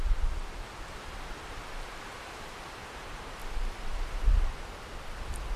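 Wind buffeting a handheld lavalier microphone's fur windscreen: deep rumbling gusts, strongest near the start and again about four seconds in, over a steady hiss.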